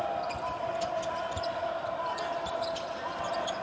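Basketball being dribbled on a hardwood court, heard as scattered thuds over arena crowd noise with a steady tone running underneath.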